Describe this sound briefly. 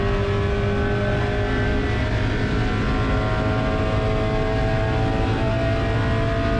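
Spec Miata race car's four-cylinder engine running hard under load at racing speed, a loud, steady engine note whose pitch drifts only slowly.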